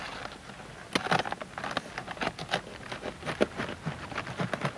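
Crisp, irregular crackling and rustling of cabbage leaves as a hand grips a head of cabbage and cuts it from its stalk.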